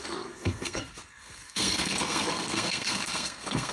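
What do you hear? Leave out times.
Rustling and scattered clicks and knocks of household junk and plastic bags being brushed past and moved.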